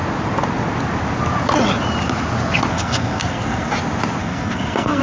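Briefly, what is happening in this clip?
Tennis balls being struck with rackets and bouncing on a hard court during a rally.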